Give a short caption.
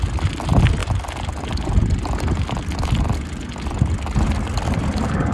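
Riding a bicycle on tarmac: wind rumbling on the microphone over the tyre noise.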